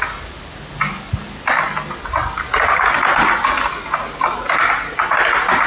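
Typing on a computer keyboard: a few separate key clicks, then a quick run of keystrokes from about three seconds in, as a word in a line of code is deleted and retyped.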